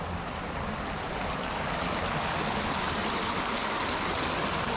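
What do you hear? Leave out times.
Shallow creek water running over rocks: a steady rushing hiss.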